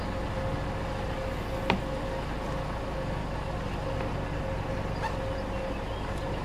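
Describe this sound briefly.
A vehicle engine idling steadily, with a few sharp clicks over it.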